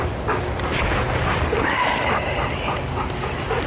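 Golden retriever panting close to the microphone, with a short louder sound about two seconds in.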